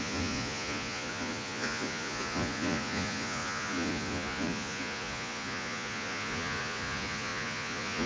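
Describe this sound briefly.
Vacuum cleaner running with its flexible extension hose fed down a clothes dryer's lint-filter slot: a steady suction hiss, with several short sharp clicks and knocks spread through it as the hose works inside the duct.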